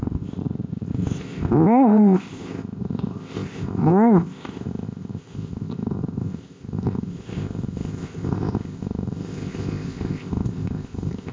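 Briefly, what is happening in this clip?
Tabby cat purring steadily, with five short meows that each rise and fall in pitch.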